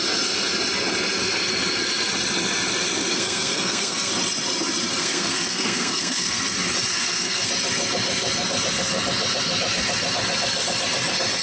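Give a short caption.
Small saddle-tank steam locomotive running along the track with a loud, steady hiss of escaping steam.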